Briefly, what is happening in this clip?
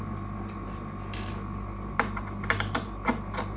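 Small, sharp, irregular clicks and ticks of a precision screwdriver turning pentalobe screws out of a MacBook Air's aluminium bottom case, with now and then a screw set down in a tray; some clicks come in quick clusters.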